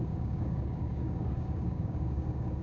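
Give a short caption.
Cummins ISL9 diesel engine of a NABI 40-foot transit bus, heard from inside the bus, running steadily with a low rumble.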